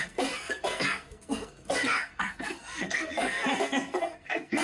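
A woman coughing over and over in short, harsh fits, set off by the pungent smoke of dried red chillies being charred in a gas-stove flame.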